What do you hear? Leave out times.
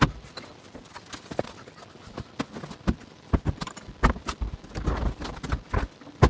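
Classic Mini's steel door being refitted and bolted back on: a run of irregular metal clunks, knocks and scrapes.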